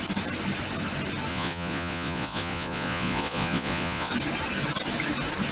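Computer mouse clicking: six quick pairs of clicks, roughly one pair a second, faint over near silence.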